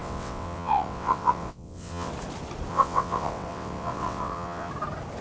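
Hens clucking: a few short calls, then after a brief drop-out a quick run of clucks followed by softer, quieter chatter.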